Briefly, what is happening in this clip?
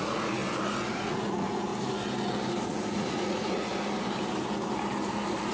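Handheld craft heat gun running with a steady fan whir and hum as hot air is blown over wet acrylic pouring paint.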